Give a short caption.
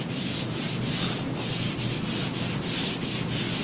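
Marker writing on a whiteboard.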